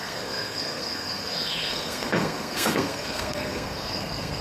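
Steady, high-pitched insect chirring, like crickets, runs in the background. Two brief knocks come about halfway through, then a sharp click, as the plastic printer parts are handled.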